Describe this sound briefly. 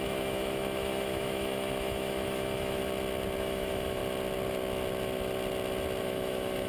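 Small motorcycle engine pulling hard.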